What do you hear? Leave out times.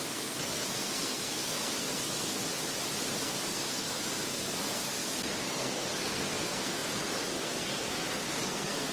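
Kaminari-daki waterfall, a large plunge of water crashing down into its pool, making a steady, unbroken rush.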